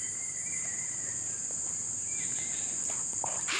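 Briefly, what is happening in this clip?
Steady, high-pitched chorus of insects, crickets or similar, in the waterside vegetation.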